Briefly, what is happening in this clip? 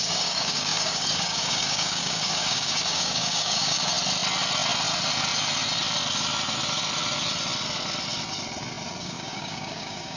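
Small petrol engine of a wheeled road-marking paint sprayer running steadily, with a strong hiss.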